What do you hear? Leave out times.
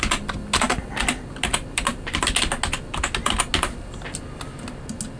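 Typing on a computer keyboard.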